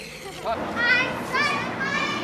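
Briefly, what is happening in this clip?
High-pitched children's voices shouting and calling out over a background of crowd chatter.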